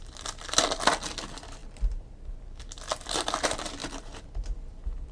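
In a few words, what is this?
card pack wrapper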